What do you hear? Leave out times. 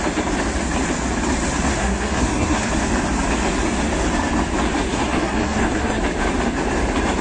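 Wagons of a long Russian freight train (open wagons, covered grain hoppers and container flatcars) rolling past, wheels running on the rails in a steady, loud, unbroken rumble.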